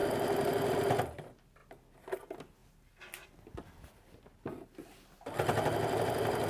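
Home sewing machine stitching a seam along a quilt row, running steadily for about a second and a half, stopping for about four seconds while the fabric is handled with small clicks and rustles, then stitching again.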